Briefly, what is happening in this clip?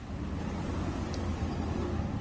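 Ford Explorer SUV engine running close by as the vehicle moves slowly.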